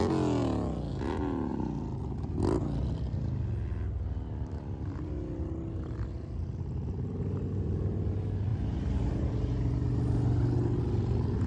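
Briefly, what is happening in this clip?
A procession of big touring motorcycles riding past one after another. Each engine note swells as a bike approaches and falls in pitch as it goes by, over a steady low rumble from the rest of the line.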